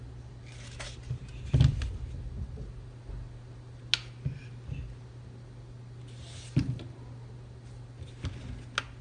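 Handling noise of two polymer-framed 9 mm pistols, a Tara TM-9 and a CZ P-10 F: scattered knocks, clicks and short scrapes as they are set down and shifted on the work surface, the loudest knock about one and a half seconds in. A steady low hum runs underneath.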